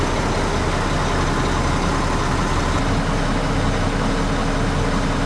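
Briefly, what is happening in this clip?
Mack day cab tractor's diesel engine idling steadily.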